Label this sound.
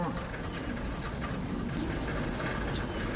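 cow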